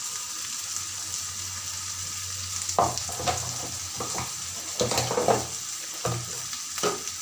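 Oil and vegetables sizzling in a non-stick wok, a steady hiss, with ground spices just added on top. A handful of short, sharp knocks or scrapes come between about two and a half and seven seconds in.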